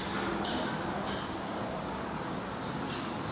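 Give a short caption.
Black redstart nestlings begging: a continuous, very high-pitched rapid cheeping.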